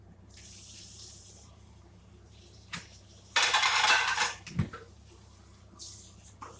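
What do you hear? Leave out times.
Kitchen tap water running into a sink in several short bursts.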